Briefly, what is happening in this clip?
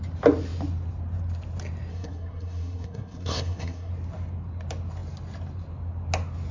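Scattered clicks and taps of small hard plastic and metal parts being handled while working loose a motorcycle taillight fitting.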